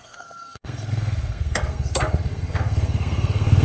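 An engine running with a steady low, rapid chugging pulse. It starts abruptly about a second in and grows louder, with a few sharp clicks over it.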